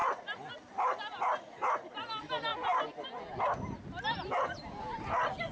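A dog barking repeatedly, about nine sharp barks spread over six seconds, with higher yips between them.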